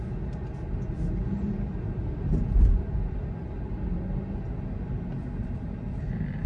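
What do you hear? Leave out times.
Low, steady road and tyre rumble heard inside the cabin of a moving Tesla electric car, with no engine note, and a few small knocks from the road.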